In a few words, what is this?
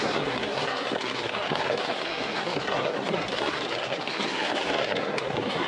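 fireworks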